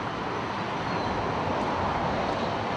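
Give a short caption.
Road traffic.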